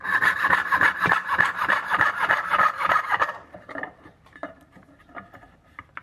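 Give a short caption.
A piercing saw and a file working a small piece of thin brass sheet against a wooden bench peg, in quick rhythmic strokes. The strokes come in three bouts with short pauses between them, cutting out and shaping a home-made mainspring clamp.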